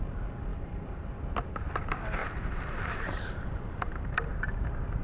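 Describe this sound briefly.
Wind rumbling on the microphone, with rustling and a few sharp clicks from handling.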